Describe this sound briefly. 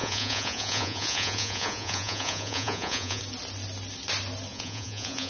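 Chopped garlic, slit green chillies and curry leaves sizzling in hot oil in a small steel kadai as they are stirred with a wooden spatula for a tempering.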